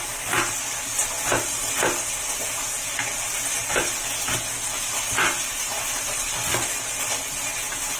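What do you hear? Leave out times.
Chef's knife slicing eggplant on a white cutting board.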